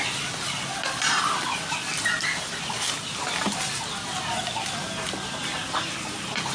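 A wooden spatula stirs beef and onions in sauce in a pan, with a few sharp knocks against the pan. Chickens cluck in the background.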